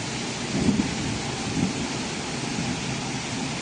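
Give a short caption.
Heavy rain pouring steadily, a continuous hiss.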